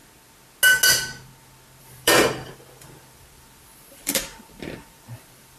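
Stainless steel pots, pans and metal tongs clanking: a sharp, ringing metal clank about half a second in, followed by three or four lighter knocks.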